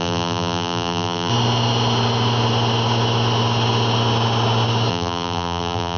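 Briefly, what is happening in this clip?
Unimat 3 lathe running with a steady motor hum and hiss while a center drill is fed gently into a spinning cast-iron piston blank.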